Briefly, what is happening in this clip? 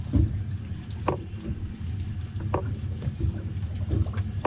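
Steady low hum around a small fishing boat at sea, with scattered light clicks and taps as a spinning rod and reel are worked over the side.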